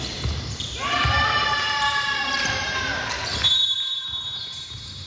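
Basketball bouncing on a hardwood gym court during play, with the echo of a large hall. A long high-pitched tone starts about three and a half seconds in.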